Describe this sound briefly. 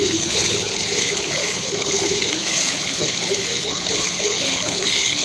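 Chopped garlic and onion sizzling steadily in hot oil in a frying pan, with a metal spatula stirring them and ticking against the pan now and then.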